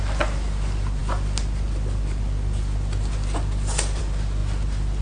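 White protective wrap being lifted off a laptop by hand: a few faint rustles and soft ticks, the clearest about three and a half seconds in.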